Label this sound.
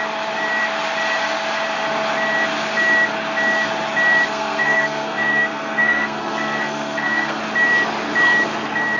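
bulldozer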